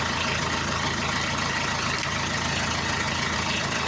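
Isuzu 4JB1 four-cylinder diesel engine idling steadily at about 800 rpm. A single sharp click about halfway through.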